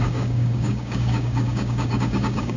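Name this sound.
fountain pen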